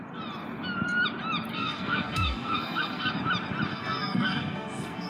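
A bird calling a long run of short, repeated notes, about three a second, that fade out shortly before the end. A single low thump comes about halfway through.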